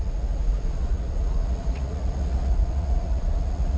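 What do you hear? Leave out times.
Jump plane's engines running, heard from inside the cabin as a loud, steady low hum.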